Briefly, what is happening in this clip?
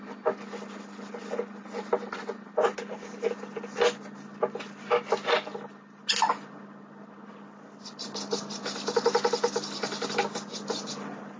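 Paintbrush bristles scrubbing paint back and forth across a painting board, in runs of quick rasping strokes with short pauses.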